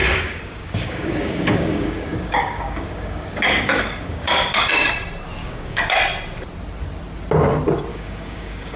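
Ceramic bowls and plates clinking and knocking as they are handled and set down: about nine sharp clinks, a few of them ringing briefly.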